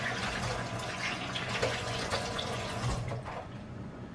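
Water running from a kitchen tap, easing off near the end.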